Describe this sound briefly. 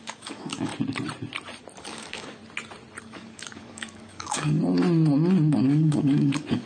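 Crunching and chewing of ridged Lay's potato chips: crisp bites and chews repeat throughout.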